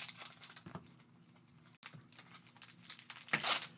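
Foil wrapper of a trading-card pack being torn open and crinkled by hand, in short scattered rustles, the loudest near the end.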